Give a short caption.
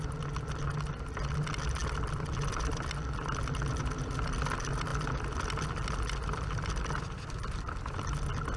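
Engine of an off-road vehicle running steadily as it drives along a dirt road, with rough wind and road noise on a vehicle-mounted action camera.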